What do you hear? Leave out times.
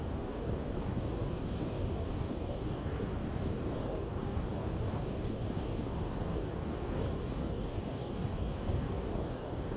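Steady, loud rushing noise of a small aircraft in flight, with airflow over the microphone mixed with the drone of engine and propeller. It runs unbroken, with no change in level or pitch.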